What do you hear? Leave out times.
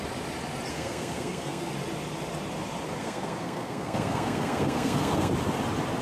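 Steady outdoor background noise, a low rumbling haze with no clear single source.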